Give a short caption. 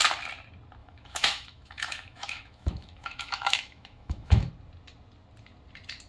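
Irregular sharp clicks, knocks and clatter of hard objects.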